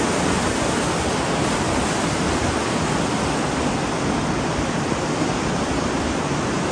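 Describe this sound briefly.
Ocean surf breaking and washing onto a beach.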